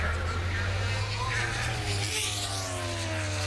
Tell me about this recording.
motogp warmup ... lavalier mics ...